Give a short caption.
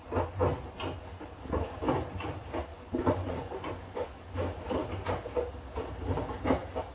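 Front-loading washing machine in its wash cycle.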